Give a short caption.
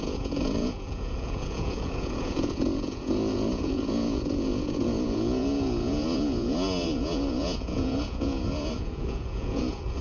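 1996 Kawasaki KX250's single-cylinder two-stroke engine, breathing through an FMF Gnarly expansion pipe, revving up and down over and over as the bike accelerates, shifts and backs off on a dirt track.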